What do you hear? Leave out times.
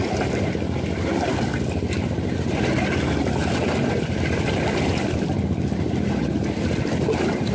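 Turbulent water churning and splashing against the foot of a concrete dam wall, with wind rumbling on the microphone and a few brief louder surges.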